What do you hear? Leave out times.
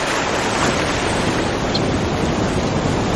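Steady, even rushing noise, like surf or heavy rain.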